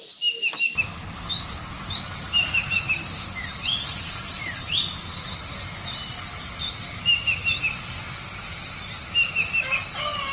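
Small birds chirping in many short, repeated calls over a steady low rumble from a rice combine harvester working the field at a distance. A steady humming tone comes in near the end.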